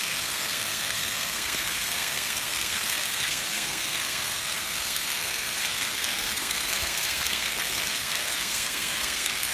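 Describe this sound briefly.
Heavy rain falling steadily onto a paved courtyard, a dense even hiss with no let-up.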